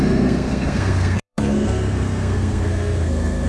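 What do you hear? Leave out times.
Can-Am Outlander ATV engine running under the rider, its pitch rising and falling with the throttle.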